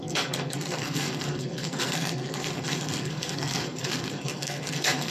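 Clear plastic bag crinkling and rustling as it is handled and pulled open, with a few sharper crackles near the end.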